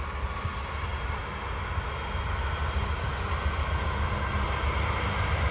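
Norfolk Southern diesel freight locomotive approaching: a steady deep engine rumble with a hiss of wheels and track above it, slowly growing louder.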